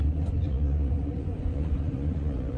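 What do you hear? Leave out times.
Steady low mechanical rumble with a constant hum, and a few faint clicks.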